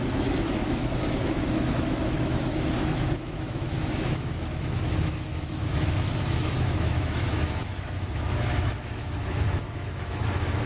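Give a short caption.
A train rolling past, a steady heavy rumble of wheels on rail.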